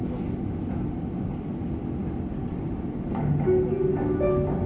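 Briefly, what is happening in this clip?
Door warning beeps, two short high tones.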